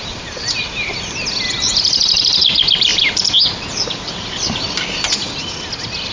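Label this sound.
songbird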